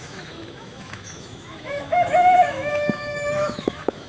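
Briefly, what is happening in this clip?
A large fowl calling.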